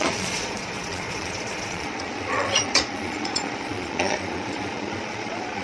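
A few light clicks and clinks, with one sharper knock about two and a half seconds in, as a stainless steel plate is handled and set down, over a faint steady hum.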